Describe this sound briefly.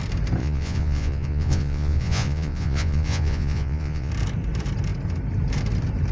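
Car interior noise while driving on a wet, rough road: a steady low rumble of engine and tyres, with irregular sharp taps and knocks, and rain on the windscreen.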